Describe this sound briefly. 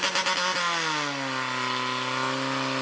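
Spectators shouting over a low rumble.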